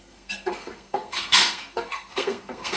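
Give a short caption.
Kitchenware being handled: a large plastic container and dishes knocking and clinking.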